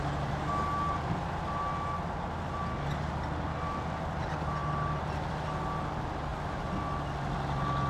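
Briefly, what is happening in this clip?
Diesel engine of heavy earthmoving machinery running steadily.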